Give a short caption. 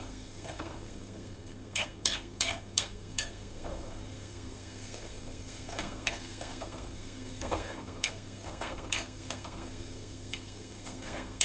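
Metal spoon stirring and scraping against a steel kadai, roasting lentils on a gas stove, with irregular clinks and scrapes, some sharper, over a steady low hum.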